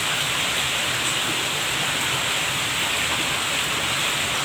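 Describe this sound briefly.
Steady rain falling on leafy garden plants and a wet stone path: an even hiss with scattered faint drop taps.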